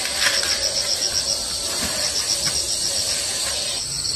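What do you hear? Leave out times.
Insects chirping outdoors in repeated short trains of quick, high pulses over a steady high-pitched insect drone.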